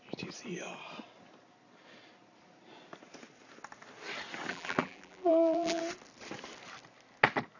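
Cardboard box and paper packaging being handled and rustled, with scattered light clicks and a longer crinkling stretch a little past halfway. A short hummed voice sound follows just after, lasting about half a second.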